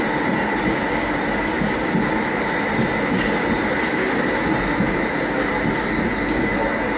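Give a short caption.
Tram running along street track, heard from inside the front of the car: a steady rolling noise of wheels on rail with a constant whine held throughout.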